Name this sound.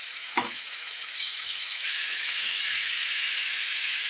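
frying pan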